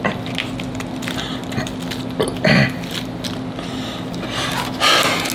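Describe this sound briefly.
Scattered quiet clicks and cracks of king crab leg and lobster tail shell being picked apart by hand.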